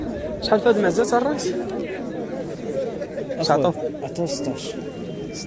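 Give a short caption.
Steady crowd chatter.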